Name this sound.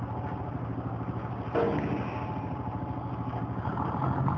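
motor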